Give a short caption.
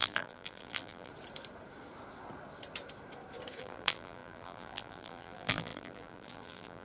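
Snap-off utility knife cutting and scraping a birch-bark sleeve: crisp small cuts and scrapes.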